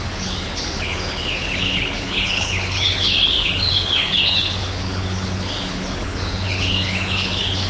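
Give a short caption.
Wild songbird singing.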